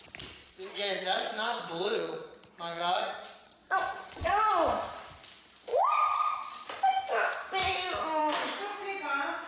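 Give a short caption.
People's voices talking and calling out, with sharp rises and falls in pitch, but no words clear enough to make out.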